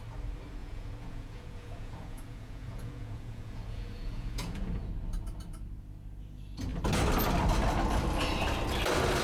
Universita deligi Studi, Milan, miniature elevator
a ride with a very small elevator, max 2 people could fit in there, i went up to the 2nd floor and back down
Milan, Italy